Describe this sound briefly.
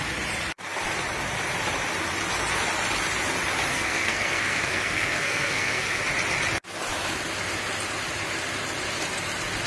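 H0-scale model trains running on the layout track, among them a set of Roco PKP EC coaches behind an electric locomotive: a steady rolling hiss of metal wheels on the rails, broken by a few brief dropouts.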